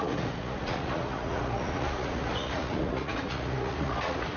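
Bowling alley din: bowling balls rumbling down the lanes and pins clattering. There is one loud sharp knock about three seconds in.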